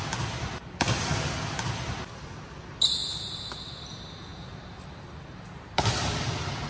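Basketball bouncing on a hardwood court, each bounce ringing out through a large empty arena. A few bounces come in the first two seconds, then the ball lands hard again about six seconds in after a long high shot.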